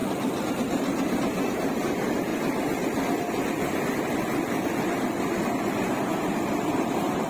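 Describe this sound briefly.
Hind 999 combine harvester running while harvesting rice: a loud, steady din of its engine and threshing machinery that holds the same level throughout.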